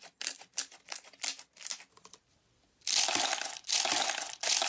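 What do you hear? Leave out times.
Hands working slime.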